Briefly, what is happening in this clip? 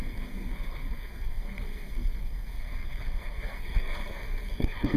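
Wind rumbling steadily on the microphone while a person wades through waist-deep pool water.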